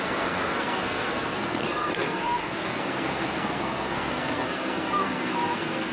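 Steady rushing road and wind noise heard from a moving bicycle on a town street, with a couple of faint clicks about one and a half seconds in.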